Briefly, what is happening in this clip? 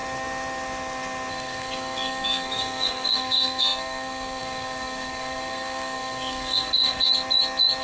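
Indian Runner/Khaki Campbell cross duckling peeping in four bouts of rapid, high-pitched peeps, over a steady hum.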